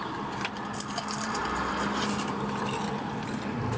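Eating sounds: chewing fried chicken tenders, with scattered small clicks and rustles from handling a plastic dipping-sauce cup.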